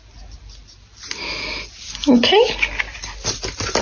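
Black Glint embossing powder shaken from its small pot onto a freshly stamped card tag, a faint brief hiss, followed by a short vocal hum and then light rustling and clicks of paper being lifted and handled.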